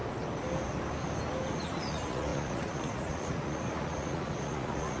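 Outdoor ambience of insects: a high, short chirp repeats about twice a second over a steady hiss. A low hooting call repeats about once a second through the first half, then stops.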